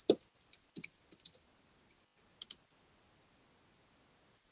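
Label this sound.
keyboard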